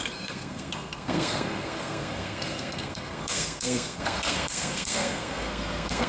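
Scattered metallic clicks and taps from hand tools working on a bare diesel engine block, including now-and-then clicks of a ratchet wrench.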